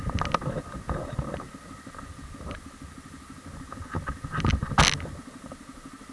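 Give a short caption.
Honda motorcycle engine running at idle.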